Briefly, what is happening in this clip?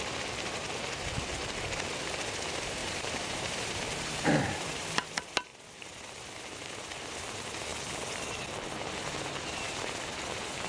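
Canned chicken and its broth boiling violently and sizzling with a steady hiss as molten aluminum sits in the can, throwing off steam.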